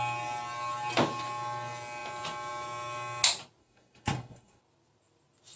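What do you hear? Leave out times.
Electric hair clippers buzzing steadily as they shave the back of a head, with a hiss that comes and goes on each pass through the hair.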